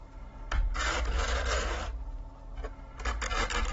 Sound effects > Human sounds and actions
Fingernails on chalkboard.